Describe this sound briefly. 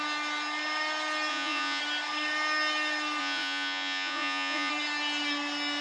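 Oscillating cast saw running with a steady whine as it cuts through a leg cast, its pitch sagging slightly now and then under load.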